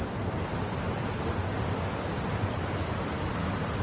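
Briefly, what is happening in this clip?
Small waterfall and rocky stream rushing over boulders: a steady, even rush of water.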